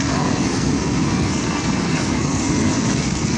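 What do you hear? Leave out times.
Fire engines' diesel engines running steadily at pumping revs, a continuous low rumble, with the steady hiss of hose streams spraying water.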